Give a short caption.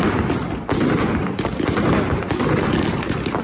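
Valencian castillo fireworks display: aerial shells and comets going off in a dense, rapid barrage of sharp bangs.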